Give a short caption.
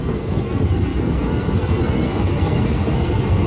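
Keikyu 1000 series train, set 1033 with the 'Doremi' inverter, passing through a station at speed.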